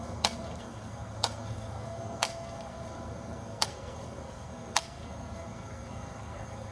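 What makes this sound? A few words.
BB gun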